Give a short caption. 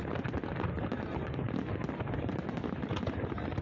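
Dense, continuous fireworks barrage: many overlapping bangs and crackles from aerial shells bursting over a steady low rumble.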